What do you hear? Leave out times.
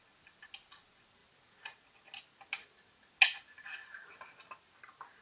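Hard plastic casing of a Cerberus Guinard SIR-24-FC fire siren being handled and fitted onto its base: scattered clicks and knocks of plastic parts.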